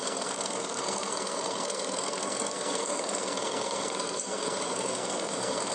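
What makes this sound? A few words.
drill press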